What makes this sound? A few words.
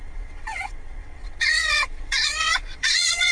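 dog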